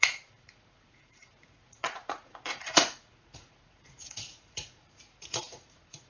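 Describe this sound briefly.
Small clear plastic zip bags holding diamond painting drills being handled on a tabletop: scattered crinkles and sharp ticks.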